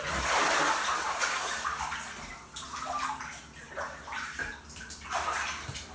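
Bathtub water sloshing and splashing as a person stands up and climbs out of the tub. It is loudest in the first second or so, then comes in smaller, irregular splashes.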